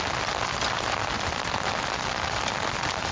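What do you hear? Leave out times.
Rain falling on a tent, with scattered drop clicks.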